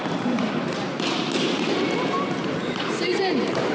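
A futsal ball being kicked and bouncing on a sports hall floor, a few sharp knocks in the first half, over a background of children's and spectators' voices echoing in the hall; a voice shouts "Susan" near the end.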